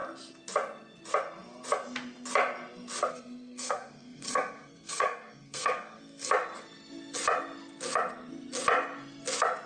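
Kitchen knife slicing cabbage into shreds on a wooden cutting board: a steady run of even strokes, about one and a half a second, each ending in a knock of the blade on the board.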